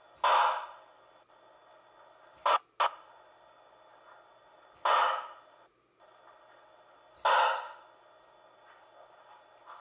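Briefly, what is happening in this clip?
A small child's short cries coming through a baby monitor's speaker over its steady hiss.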